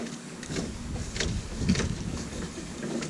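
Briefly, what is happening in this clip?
Scattered clicks and knocks of a bottle jack being set and worked under the rear of a car, over a low rumble.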